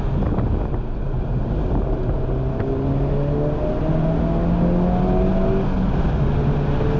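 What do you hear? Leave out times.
Honda Civic Type R FL5's turbocharged 2.0-litre four-cylinder engine heard from inside the cabin under hard acceleration, its pitch climbing in steps with a drop at each upshift, over loud road and wind noise.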